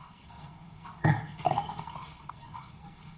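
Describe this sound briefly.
Thick nut milk poured from a metal pan into a glass mug: soft pouring and dripping.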